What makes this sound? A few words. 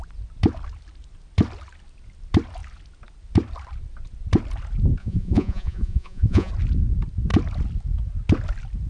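kvok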